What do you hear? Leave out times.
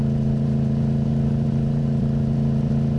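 Yamaha YZF-R1's crossplane inline-four running through a MIVV carbon exhaust while riding.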